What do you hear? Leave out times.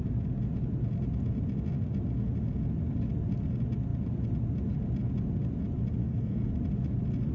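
Steady low rumble of a jet airliner in flight, its engines and rushing air heard from inside the passenger cabin.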